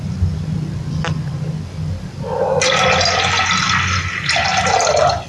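Water poured from a glass into a metal pressure cooker of soaked urad dal and kidney beans. A single short click about a second in, then a glassful of water splashes in for about three seconds and stops near the end.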